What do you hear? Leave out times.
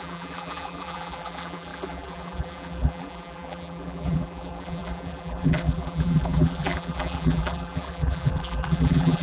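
Small electric garden-railway locomotive (Märklin Maxi test engine) running along the track, its motor and gearing whirring steadily with the wheels on the rails.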